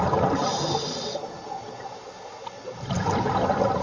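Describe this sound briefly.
Scuba diver breathing through a regulator underwater: a hiss on each inhale.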